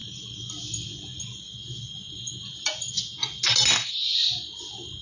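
Metal utensil clinks and knocks against a steel cooking pan of hot water holding drumstick-leaf stems: a few sharp ticks, then a loud burst of clatter a little before four seconds in.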